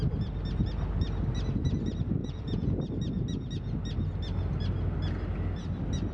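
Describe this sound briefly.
Steady low wind rumble on the microphone.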